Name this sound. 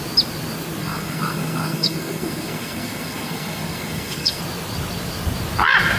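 raven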